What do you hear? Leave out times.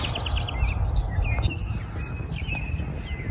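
A songbird singing faintly: a few chirps.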